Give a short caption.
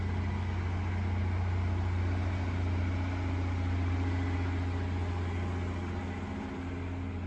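John Deere 4520's six-cylinder diesel engine running, first at a steady low speed.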